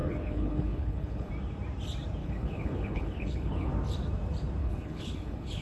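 Birds chirping in short, repeated calls over a steady low outdoor rumble. A faint steady hum fades out about a second in.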